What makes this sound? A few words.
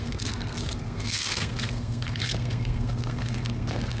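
footsteps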